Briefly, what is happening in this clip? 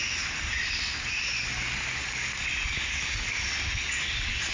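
Rural outdoor ambience: scattered bird and insect calls over a low rumble.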